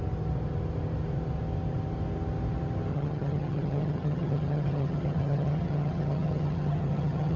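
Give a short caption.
Proton Savvy's 1.2-litre four-cylinder engine running hard at highway speed, heard from inside the cabin over tyre and road noise.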